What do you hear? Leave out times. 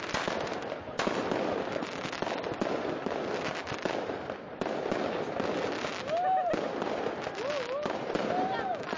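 Fireworks going off in a dense run of sharp bangs and crackles.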